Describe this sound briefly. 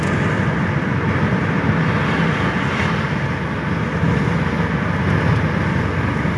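Steady engine and road noise of a car driving on a highway, heard from inside the cabin, with trucks close ahead in traffic.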